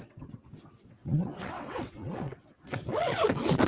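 Zipper on a soft-sided trolley suitcase being pulled shut around the lid in a few strokes. Near the end comes a short, drawn-out vocal sound from the man.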